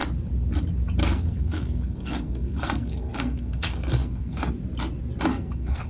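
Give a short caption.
A person chewing a crunchy mouthful of raw jalapeño stuffed with vegan cream cheese and Takis.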